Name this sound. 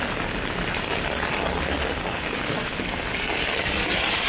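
rain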